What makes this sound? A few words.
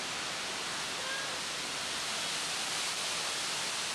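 cat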